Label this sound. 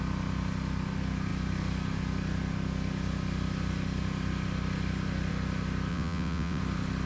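engine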